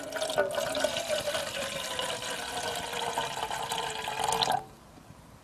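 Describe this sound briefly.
Water being poured into a soot-blackened metal kettle: a steady splashing pour whose tone slowly falls.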